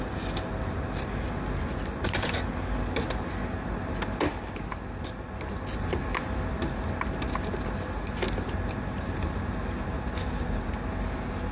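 Scattered light clicks and knocks of hand tools or parts being handled, the sharpest about four and a half seconds in, over a steady low hum.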